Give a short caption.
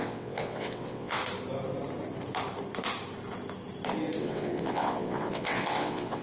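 Clear plastic wrap and paper packaging crinkling and rustling as a box is unwrapped by hand, with scattered clicks and taps as it is handled.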